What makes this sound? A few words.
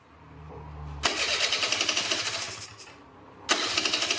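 scooter starter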